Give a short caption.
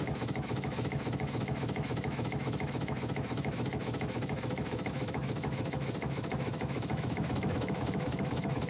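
Steam launch's steam engine running steadily with a fast, even mechanical beat.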